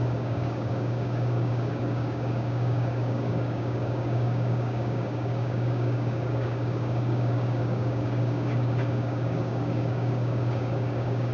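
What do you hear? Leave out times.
A flat hand abrasive rubbing in strokes over a welded lobe of a steel big-block Chevy roller camshaft, hand-dressing the lobe, under a loud steady low mechanical hum.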